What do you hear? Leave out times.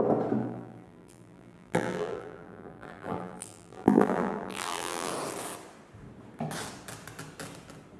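Large sheets of pattern paper and cloth being handled on a table: rustling and sliding.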